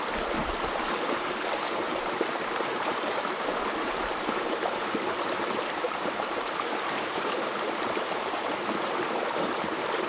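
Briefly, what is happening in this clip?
Shallow mountain stream rushing and splashing over rocks and boulders: a steady, even burble of white water.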